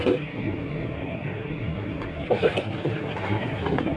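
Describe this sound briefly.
Steady low hum of a boat's motor under wind noise.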